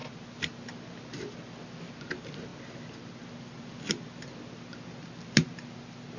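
Small fly-tying scissors snipping spun deer hair: about five faint, sharp snips spread over several seconds against near silence, the last one the loudest.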